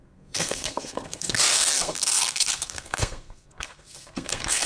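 Packaging being torn and crinkled by hand, in several rasping bursts with handling clicks, the loudest a long tearing rasp about one and a half seconds in.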